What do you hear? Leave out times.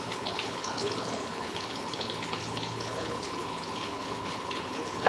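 Oil sizzling in a frying pan with light, scattered crackles, over a steady low hum and a thin steady tone.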